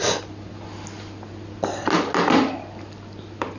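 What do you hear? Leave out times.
Metal table knife knocking and clicking against a plastic high-chair tray as a toddler presses it down through a piece of banana.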